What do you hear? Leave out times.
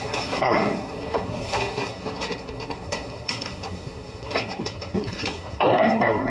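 Metal clanks and knocks, with scattered smaller clicks between them.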